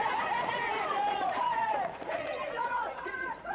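Several voices calling out and talking over one another in excited greeting.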